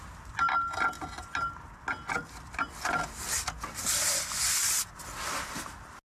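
Fiat 500 TwinAir clutch pressure plate being offered up and fitted over the alignment tool onto the flywheel. First comes a quick run of sharp metal clinks with a ringing note, then a scraping rub as the cover is slid into place.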